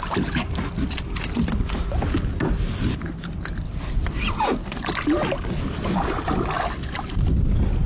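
Handling noises in a plastic kayak while a speckled trout is unhooked: scattered small clicks, taps and scrapes of the hook, line and gear. A louder low rumble comes in near the end.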